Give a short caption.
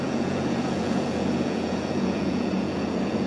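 Ship diesel engines running with a steady low drone as a patrol vessel and a tug move past close by.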